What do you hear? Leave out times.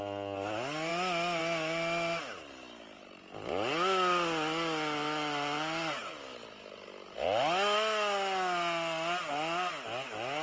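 Gas chainsaw cutting wood.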